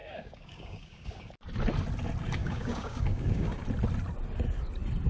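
Wind rumbling on the microphone, loud from about one and a half seconds in, with scattered knocks and splashes as a largemouth bass is landed in a net beside the boat.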